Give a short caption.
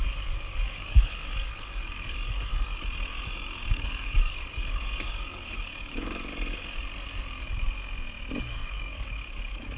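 Enduro motorcycle engine running under load on a rough trail, the revs rising and falling with the throttle, with thumps and rattles from the bike going over bumps.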